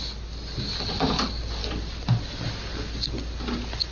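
Door knob turning and a door being opened by hand: a few sharp clicks and knocks, with a low thump a little past two seconds in, over a steady low hum.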